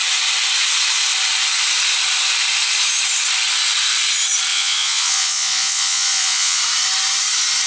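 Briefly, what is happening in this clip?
Small electric angle grinder running steadily with an abrasive disc grinding and sanding a coconut shell half.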